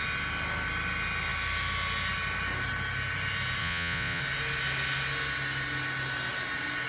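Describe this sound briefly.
DeWalt cordless rotary polisher with a wool cutting pad spinning up to speed.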